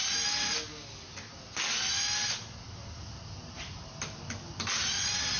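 Cordless power driver spinning out the clutch pressure plate bolts on a dirt bike engine, in three short runs of under a second each, with light metal clicks between them.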